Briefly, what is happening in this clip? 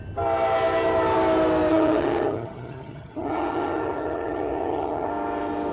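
Grade-crossing warning bells ring rapidly over the rumble of an approaching Amtrak Pacific Surfliner train.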